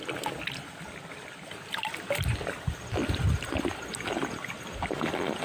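Shallow pond water splashing and trickling in short, irregular sloshes as a hand gropes through it picking snails, with a few small knocks.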